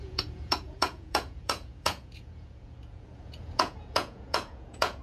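Hammer tapping a 13 mm socket to drive a small water pump seal into its bore in a Yamaha YZ85 pump housing. Six sharp taps about three a second, a pause, then four more as the seal goes home.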